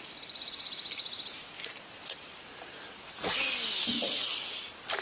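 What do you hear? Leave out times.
Casting and reeling with a fishing rod.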